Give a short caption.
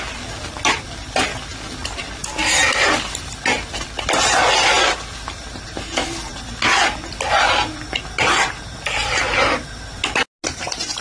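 A metal spoon stirring and scraping a pan of semolina cooking in milk and sugar, with repeated clinks and knocks of the spoon against the pan.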